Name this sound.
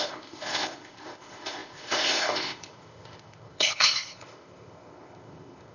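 cutlery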